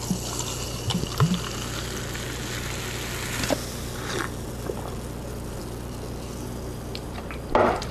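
Sprite poured from a plastic bottle into a ceramic mug, fizzing with a steady hiss for about four seconds. Near the end comes a sharp knock as the mug is set down on a wooden board, then a short breathy exhale.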